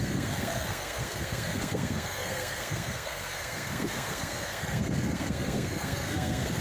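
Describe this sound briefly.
Floodwater rushing steadily, with wind gusting across the microphone in repeated low rumbling surges.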